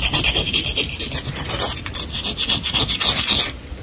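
Glass file rubbing in quick, faint back-and-forth strokes against the cut edges of a swirled metal link component, smoothing the rough stubs where its loops were snipped off. The strokes stop a little before the end.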